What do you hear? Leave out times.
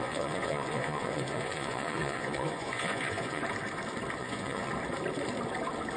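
Underwater ambient noise picked up through a GoPro's waterproof housing: a steady muffled rumble with faint scattered clicks.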